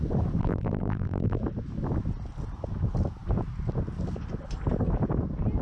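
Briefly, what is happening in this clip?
Wind buffeting the microphone: a loud rumble that rises and falls in gusts.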